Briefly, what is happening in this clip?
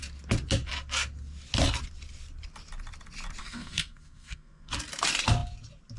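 Irregular clicks and knocks from a folding pocket knife and a tape measure being handled on a cutting mat.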